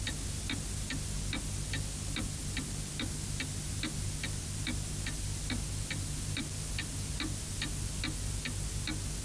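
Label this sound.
clock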